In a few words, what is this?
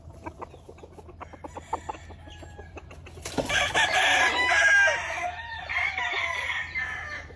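rooster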